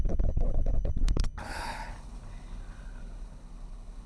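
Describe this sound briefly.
A man sniffing hard at perfume on his gloved hands held to his face.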